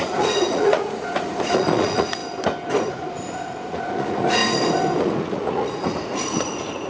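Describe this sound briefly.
Shizuoka Railway 1000 series electric train passing close by through the crossover, its wheels squealing in short high bursts and clicking over the rail joints and points.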